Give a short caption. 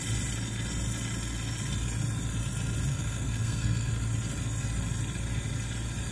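Glassworking bench torch burning steadily: an even hiss over a low rumble.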